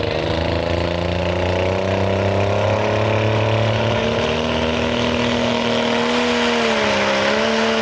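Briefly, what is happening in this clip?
Turbocharged diesel engine of a Dodge Ram pickup at full throttle, pulling a weight sled down the track.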